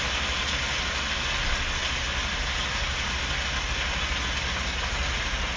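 Mixed vegetables sizzling in a hot pan on the stove with soy sauce just stirred in: a steady frying hiss over a low hum.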